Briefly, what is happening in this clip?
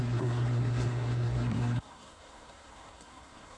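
Squid and vegetables sizzling as they are stir-fried in a pan, with a few scrapes and taps of the spatula, over a steady low hum.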